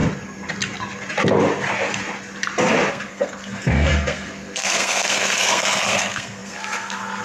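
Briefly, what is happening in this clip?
A metal spoon knocking and scraping in a ceramic bowl of stir-fried flat noodles while eating.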